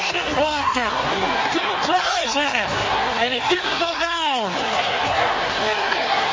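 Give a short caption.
Basketball sneakers squeaking on a hardwood gym floor in many short, high-pitched chirps, with a basketball bouncing and thudding, over the chatter of a crowd in the gym.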